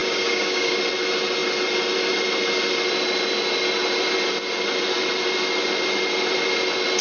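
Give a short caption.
Metal lathe running with the spindle turning while a center drill in the tailstock drill chuck is fed into the workpiece to drill a pilot hole: a steady machine hum with a few steady tones.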